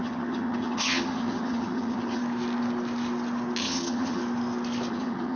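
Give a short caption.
Plastic zip ties and wiring being handled and fastened: light clicks and rustles.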